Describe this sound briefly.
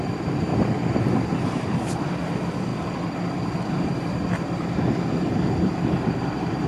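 Steady low rumble of distant engines across the harbour, even and unbroken, with faint steady high-pitched tones above it.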